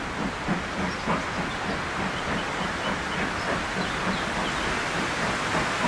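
Exhaust of the two-cylinder 2-10-0 steam locomotive 50 3648 working hard under a heavy plume of smoke, chuffing in an even beat of about two a second over a steady hiss of steam.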